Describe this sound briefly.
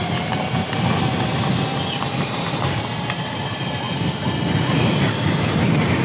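Electric hub motors in inline skate wheels whining as the skates ride along.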